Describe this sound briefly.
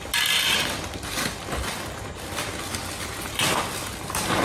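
Ceramic plates clattering as they are set down on a tiled floor, with plastic snack packaging crinkling as it is handled.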